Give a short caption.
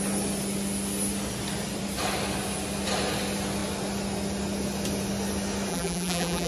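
Hydraulic plate rolling machine running, its motor and hydraulic pump giving a steady hum, while steel plate is rolled between the rolls; a few sharp metal knocks ring out.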